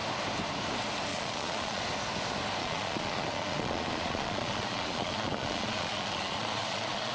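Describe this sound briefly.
Hitachi EX1900 mining shovel at work digging and lifting, its diesel engine running with a steady, unbroken drone and a low hum under a broad mechanical rush.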